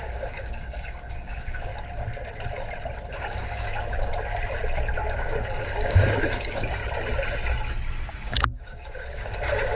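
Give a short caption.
Swimming-pool water heard underwater.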